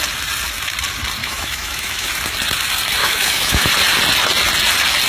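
Food sizzling and crackling in a hot pan, a steady frying hiss that grows louder about three seconds in.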